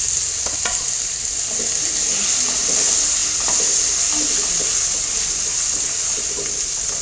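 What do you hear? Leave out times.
Chopped tomatoes sizzling in hot oil in a kadhai, a steady loud frying hiss, with light scrapes and knocks of a wooden spatula stirring them.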